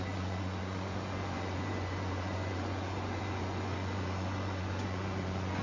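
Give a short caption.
Track-laying machine's engine running with a steady low hum, with a few faint metallic clicks.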